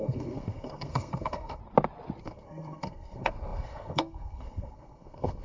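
Irregular knocks and clicks from a landing net and fishing gear being handled in a small inflatable boat, the loudest sharp knock about two seconds in.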